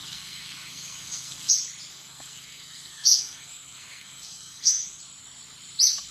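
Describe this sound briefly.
Forest ambience: insects drone in one steady high tone.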